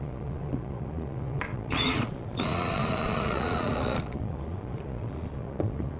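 DeWalt cordless drill/driver driving a wood screw into a drawer face: a short blip of the motor, then a steady run of about a second and a half, its whine sagging slightly in pitch as the screw bites. A few light clicks of handling come before and after.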